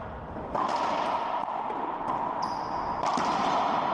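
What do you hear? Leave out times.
Racquetball rally.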